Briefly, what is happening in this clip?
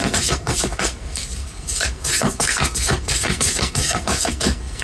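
A tarot deck being shuffled by hand.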